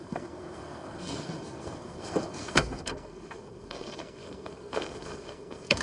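Footsteps on snowy ground, with a few sharp clicks and knocks, over a steady outdoor hiss.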